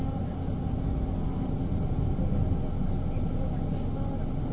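Steady low rumble of a vehicle driving, its engine and road noise heard from inside the cabin.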